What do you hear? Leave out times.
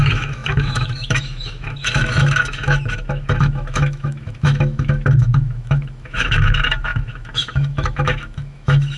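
Galahs feeding right at the microphone: a dense run of quick clicks and scrapes from beaks and claws working seed on the feeding tray, with bouts of rasping noise coming and going.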